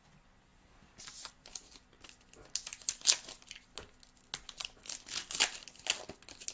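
A baseball card pack wrapper being torn open and crinkled by hand: quick irregular rips and rustles starting about one and a half seconds in, the loudest rip near the end.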